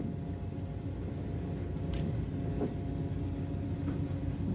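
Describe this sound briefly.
Steady drone of a fishing boat's machinery.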